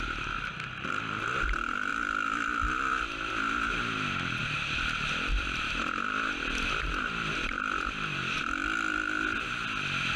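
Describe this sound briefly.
Motocross dirt bike engine revving up and down as the rider works the throttle and gears around the track, heard through a helmet-mounted camera, with short thumps scattered through.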